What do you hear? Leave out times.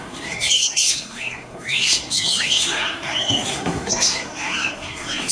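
Small parrots, cockatiels among them, chirping and squawking in a dense, unbroken chatter of many overlapping high calls.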